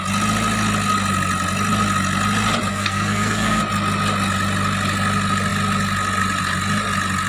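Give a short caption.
JCB 3DX backhoe loader's diesel engine running under working load, its speed rising and falling several times as the loader arm and bucket are worked, with a steady high whine over it. The sound drops briefly a few times.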